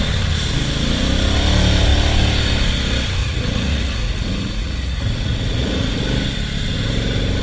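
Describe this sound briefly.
ATV engine running under load through mud, its revs rising and falling repeatedly.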